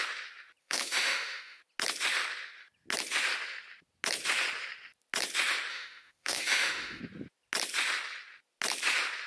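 Ruger PC Charger 9mm pistol firing ten shots at a steady pace of about one a second, each shot trailing off in a fading echo.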